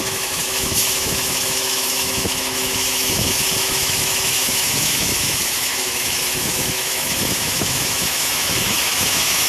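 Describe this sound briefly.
Gravel pouring out of a raised dump truck bed onto a growing pile.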